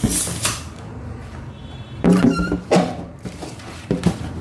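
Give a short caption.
Hand pump inflating a latex balloon.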